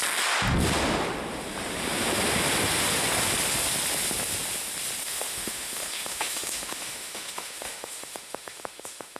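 Rock blast in ledge: a sudden loud detonation with a deep boom, followed by a long rush of debris. From about five seconds in, many separate clicks of stones and gravel falling back onto the road and through the trees, thinning toward the end.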